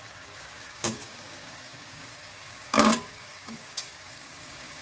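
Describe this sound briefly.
Chicken pieces sizzling in soy sauce in a frying pan, a steady hiss.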